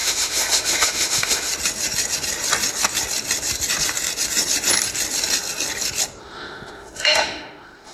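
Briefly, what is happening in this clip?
Hand wire brush scrubbing a steel arbor and its sleeves in fast back-and-forth strokes, stripping off the loosened rust and slimy residue left by an electrolysis bath.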